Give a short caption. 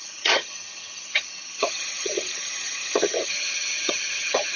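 Scattered clicks, light knocks and short scrapes from a panel splitter prying heat-softened vibration-damping pad off a car's floor pan.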